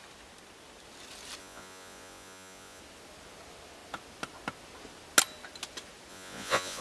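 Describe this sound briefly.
A handful of sharp clicks and knocks.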